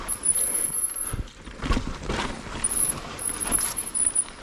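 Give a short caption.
Mountain bike riding down a rough dirt trail: the tyres rumble and the bike rattles and knocks irregularly over bumps. A thin high-pitched buzz comes and goes.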